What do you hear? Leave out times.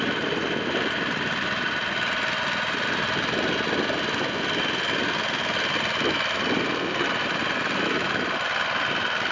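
Two-wheel walking tractor's single-cylinder diesel engine running steadily under load, pulling a trailer of rice sacks bogged in mud.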